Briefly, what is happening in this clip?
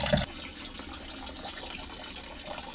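Tap water running into the plastic wash tub of a Gizmos TG910 twin-tub portable washing machine as it fills.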